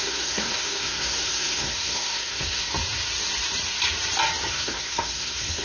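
Chopped bacon sizzling in a hot stainless steel pot, stirred with a utensil that scrapes around the pot, with a couple of sharp clicks against the metal a little past the middle.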